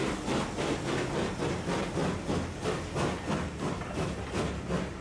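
Steam locomotive, the two-cylinder BR Standard Class 2MT 2-6-0 No 78022, working a train away: steady exhaust chuffs at about three a second, fading slowly as it draws away.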